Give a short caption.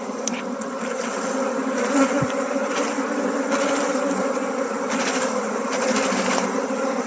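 Honeybees buzzing in a steady hum, a colony just shaken out of a log hive onto a sack and crawling and flying into a new box hive.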